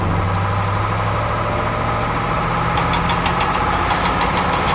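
An engine running at idle with a steady low hum. About three seconds in, a rapid knocking clatter of about five clicks a second joins it.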